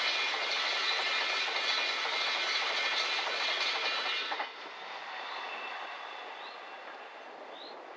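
Freight train box wagons rolling past on the track, loud and steady until the last wagon goes by about halfway through. The noise then drops sharply and fades as the train moves away, with a few short faint chirps near the end.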